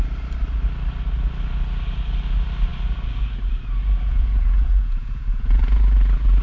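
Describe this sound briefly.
Dirt bike engine running under changing throttle, easing off and picking up again several times, with heavy wind rumble on the bike-mounted microphone.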